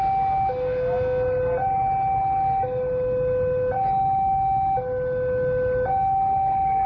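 Railway level-crossing warning alarm sounding a two-tone hi-lo pattern, the high and low tones alternating about once a second, with a low rumble underneath. It signals that a rail vehicle is approaching the crossing.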